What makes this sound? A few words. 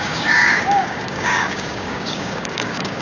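animal call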